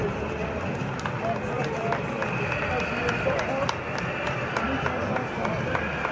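Overlapping chatter of several men's voices talking at once, with no single clear speaker, over a steady low background rumble.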